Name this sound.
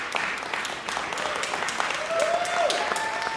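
audience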